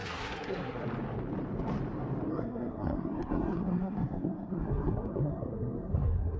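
Thunderstorm: heavy rain with thunder rolling and rumbling, the low rumble swelling near the end.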